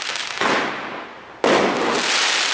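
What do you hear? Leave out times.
Shogun Sizzler 16-shot 500-gram fireworks cake firing about seven shots in a row.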